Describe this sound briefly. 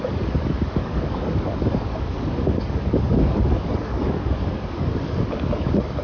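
City street ambience picked up by a phone microphone while walking: a steady low rumble of traffic, with wind buffeting the microphone.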